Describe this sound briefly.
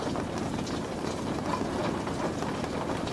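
Steady rain, an even hiss with scattered light ticks of individual drops landing.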